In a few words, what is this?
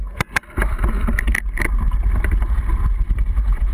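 mountain bike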